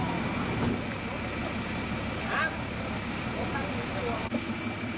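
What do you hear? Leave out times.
Roadside ambience: a vehicle engine idling steadily under faint background voices talking.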